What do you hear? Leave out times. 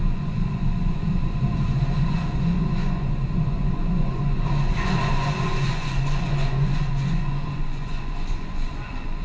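Steady low rumble of a ship under way at sea.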